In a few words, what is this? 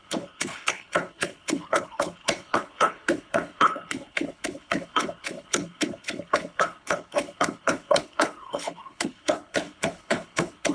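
mortar and pestle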